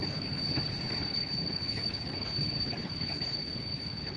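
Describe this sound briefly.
Freight train of open-top wagons rolling past.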